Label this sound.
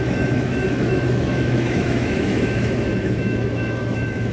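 steam train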